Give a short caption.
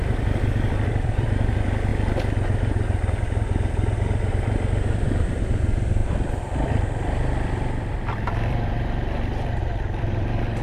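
Honda SL230's air-cooled single-cylinder four-stroke engine running steadily at low speed as the trail bike rides a rough, muddy forest track.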